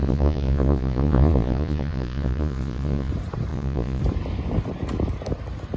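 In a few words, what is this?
wind noise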